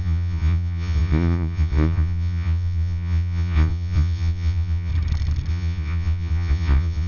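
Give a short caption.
Steady low rumble of a vehicle driving along a rutted dirt trail.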